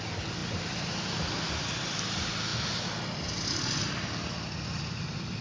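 Cessna 404 Titan's twin piston engines running steadily at a distance, a low drone without a clear rise in pitch.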